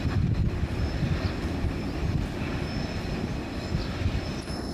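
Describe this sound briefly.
Coal freight train of open wagons rolling past: a steady low rumble of wheels on rail with a few louder swells, and a faint thin high squeal from the wheels on the curve.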